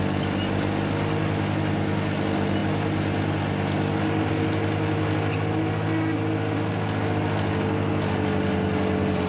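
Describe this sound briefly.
Zamboni ice resurfacer's engine running steadily as the machine drives across the ice, a loud, even drone picked up from on top of the machine.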